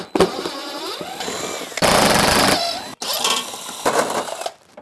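Cordless impact driver hammering as it backs out the fasteners of a van's under-engine cover, in two long runs with a brief break about three seconds in, loudest just after two seconds.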